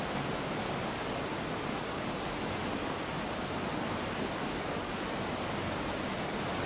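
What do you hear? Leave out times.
Steady rushing of a small waterfall pouring over a rock ledge into a creek pool.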